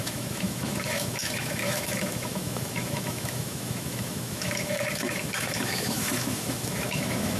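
Statue's small metal chain clinking and rattling faintly as it is worked through the figure's hands, in scattered light clicks that come thickest about four and a half to six seconds in, over a low steady hum.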